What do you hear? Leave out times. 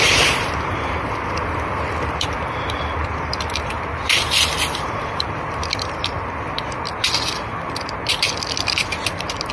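A clod of soil crumbling and rubbing between gloved fingers as it is broken apart: scattered soft crackles.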